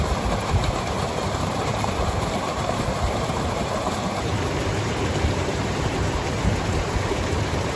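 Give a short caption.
Spring water rushing through a trout farm's pools and channels: a steady hiss of flowing water.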